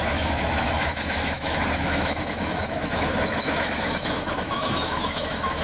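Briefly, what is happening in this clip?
Diesel engine of a Hino 500 dump truck running steadily.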